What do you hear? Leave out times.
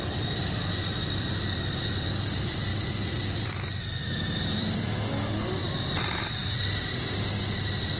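Drift cars' engines running and revving on the starting grid, mixed with voices.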